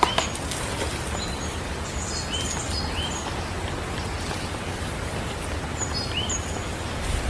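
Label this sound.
birds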